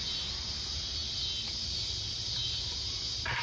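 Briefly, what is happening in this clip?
Garden pruning shears cutting a rose cane.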